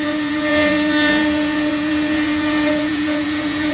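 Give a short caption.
CNC engraving machine running: the spindle gives a steady high hum while the cutter works a board.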